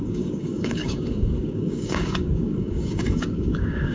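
Baseball cards being flipped through one at a time in the hands: faint papery slides and soft clicks as cards move from stack to stack, the sharpest click about two seconds in.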